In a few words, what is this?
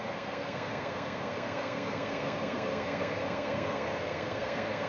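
combine harvester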